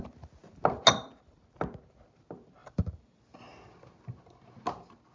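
A run of sharp knocks and bumps, the loudest about a second in, with a short rustle in the middle: a phone being handled and propped against a bathroom sink's metal faucet.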